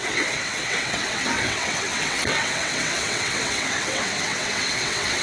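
Heavy storm downpour of rain and hail falling steadily, with a single sharp knock about two and a half seconds in.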